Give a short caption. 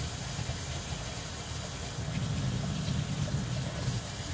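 Kitchen faucet running a steady stream of water onto a small metal block plane part held under it, splashing into the sink as it is rinsed.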